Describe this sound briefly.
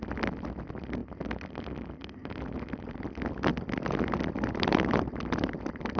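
Wind buffeting the microphone of a camera riding on a bicycle.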